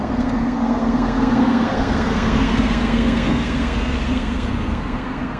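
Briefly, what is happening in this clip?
A motor vehicle passing on the road.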